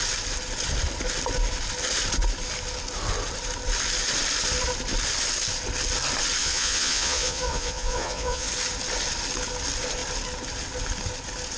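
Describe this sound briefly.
Mountain bike tyres rolling over dry fallen leaves on a dirt trail, with a steady crackle and rustle of leaves. A few hard thumps come as the bike jolts over bumps and roots.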